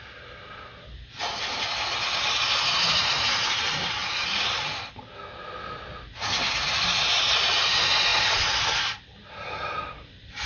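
Steady hissing in three bouts of about three to four seconds each, with short pauses between.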